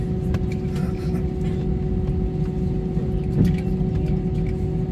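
Airbus A319 cabin noise while taxiing: the engines' steady hum over a low rumble from the wheels rolling on the taxiway, with one brief bump about three and a half seconds in.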